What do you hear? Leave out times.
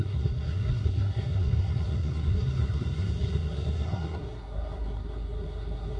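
Freight train tank cars rolling past with a low steady rumble.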